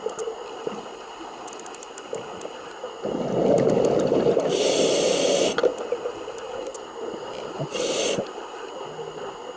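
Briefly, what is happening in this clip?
Scuba diver breathing through a regulator.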